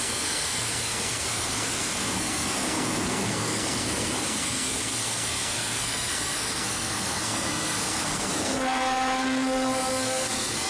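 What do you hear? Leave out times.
Overhead bridge crane running in a steel shop: a loud, steady rumble with a low hum.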